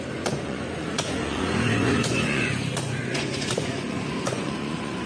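A heavy cleaver-style knife chopping through a large barrier trevally on a wooden block: about six sharp strikes at fairly even intervals. A low vehicle rumble swells and fades in the background midway.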